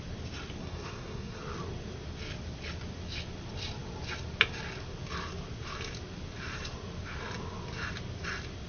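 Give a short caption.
Rockwell 6C safety razor scraping through lathered stubble: faint, short, crackly strokes in quick runs with small gaps between them.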